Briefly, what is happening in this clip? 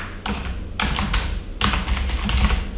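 Typing on a computer keyboard: a run of uneven key clicks.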